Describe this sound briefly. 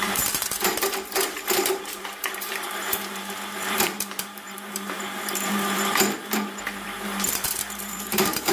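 Twin-shaft shredder running, its steel cutters turning with a steady motor hum, while leftover glass pieces crack and clatter in the blades in quick irregular snaps through the first part. Later it settles into a more even grinding run.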